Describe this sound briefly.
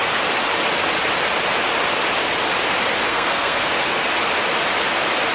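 Intense, constant rain falling on mango, papaya and other trees: a steady, even hiss with no let-up.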